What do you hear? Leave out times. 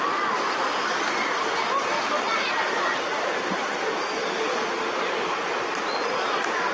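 Steady outdoor hiss with distant, indistinct voices of cricket players talking and calling, and a few faint clicks.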